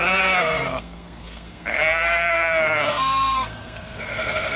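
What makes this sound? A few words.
sheep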